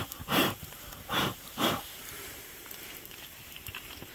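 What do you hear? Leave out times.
A man blowing short puffs of breath on hot dogs fresh off the campfire coals to cool them.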